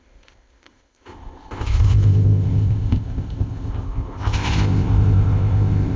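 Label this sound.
truck engine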